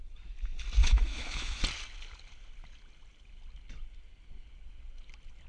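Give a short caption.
River water splashing and sloshing close to the microphone as the camera is carried just above the surface.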